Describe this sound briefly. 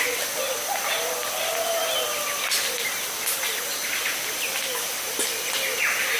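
Tongan birds calling, quietly.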